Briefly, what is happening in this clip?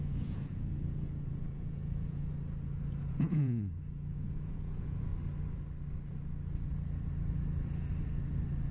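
Yamaha motorcycle engine running while riding through town.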